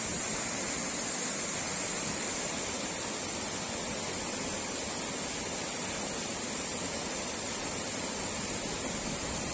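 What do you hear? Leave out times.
Water of a small mountain river rushing and splashing over boulders and low cascades: a steady rushing noise.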